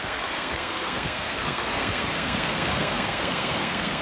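Surf breaking on a sandy beach: a steady rush of waves in the shallows.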